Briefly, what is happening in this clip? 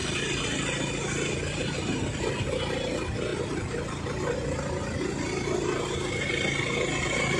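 A vehicle's engine running steadily with tyre and wind noise, heard from on board while it drives along the road.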